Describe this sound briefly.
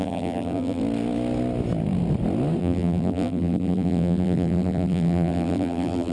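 Motocross dirt bike engine heard from the rider's helmet, revving up and down over and over as the rider accelerates, shifts and backs off through the turns and straights. The engine sound is loud and dull, with little in the higher range.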